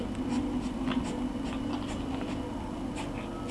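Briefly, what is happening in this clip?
Shih-Tzu puppies scuffling and pawing on blankets: scattered soft scratches and rustles from claws and fur on fabric, over a steady low hum.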